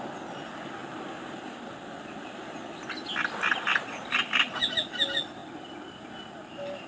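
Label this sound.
animal call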